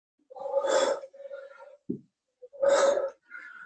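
Hard breaths of exertion during kettlebell swings: two sharp, breathy exhalations about two seconds apart.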